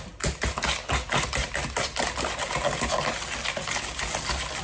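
Cake batter being stirred by hand in a bowl, the utensil knocking against the bowl in a quick, uneven run of clicks and taps.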